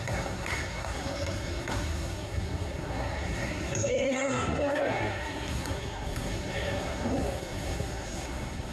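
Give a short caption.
Table tennis balls being hit on bats and bouncing on tables in a large hall: sharp clicks at irregular intervals, over a background murmur of voices.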